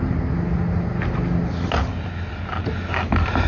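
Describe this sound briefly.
A steady low rumble.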